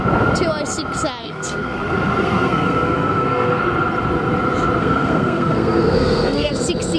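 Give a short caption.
Melbourne electric trams, a B-class and an E-class, running close past a tram stop.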